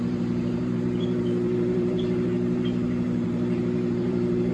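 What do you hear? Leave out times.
Microwave oven running with a water-filled balloon heating inside: a steady electrical hum throughout.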